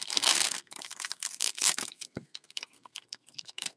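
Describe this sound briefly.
A trading-card pack wrapper being torn open and crinkled by hand, in irregular bursts of crackling and tearing.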